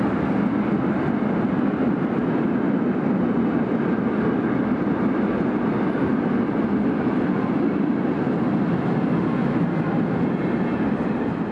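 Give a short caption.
Long freight train of car-carrier wagons rolling past at speed behind an E483 electric locomotive.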